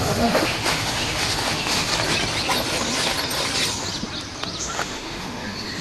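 Birds chirping in the background, with the rustle of canvas tent fabric as it is pulled and handled.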